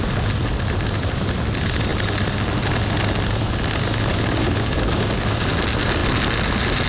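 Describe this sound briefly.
Motorcycle riding at road speed.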